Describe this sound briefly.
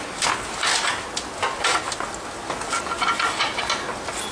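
Metal parts clinking and scraping as a pipe and V-band flange are handled and adjusted in a steel bench vise: scattered short clicks and rubs.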